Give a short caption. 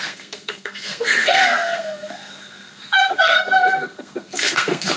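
Small white terrier barking in short bursts as it snaps at squirts from a water pistol, with sharp clicks and snaps between the barks.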